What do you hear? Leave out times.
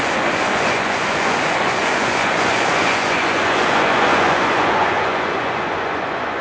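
E5 series Shinkansen high-speed train passing through the station without stopping: a loud, steady rushing noise of air and wheels.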